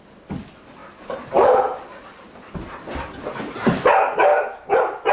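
Golden retrievers barking in play, a loud bark about a second in and a quick run of barks in the last two seconds, with a few dull thuds in between.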